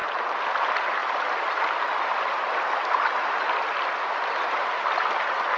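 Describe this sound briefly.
Shallow, rocky stream running over stones, a steady, even rush of water with no letup.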